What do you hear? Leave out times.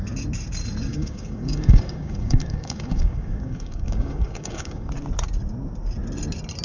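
Metal climbing gear (carabiners and protection hanging from the harness) jangling and clinking as the climber moves up the rock.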